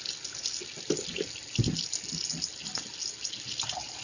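Kitchen tap running a thin stream into a plastic tub of water in a sink, a steady splashing hiss, with a few soft bumps about a second or two in.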